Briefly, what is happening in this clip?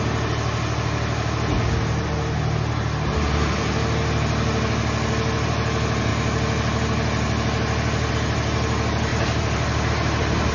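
Hydraulic power unit of a scrap car-shell baler running with a steady low hum while its folding lids close and press the car body.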